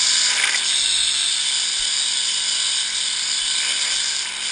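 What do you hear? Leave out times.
Gas-powered string trimmer running under load.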